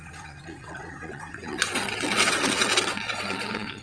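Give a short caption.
A small vehicle engine runs steadily while driving along a paved road.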